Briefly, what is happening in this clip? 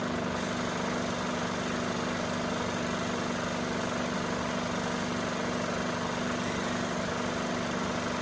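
Film projector running: a steady mechanical whirr with an even hum that does not change.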